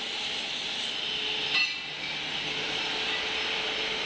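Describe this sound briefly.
Steady mechanical noise with occasional metallic clinks and knocks.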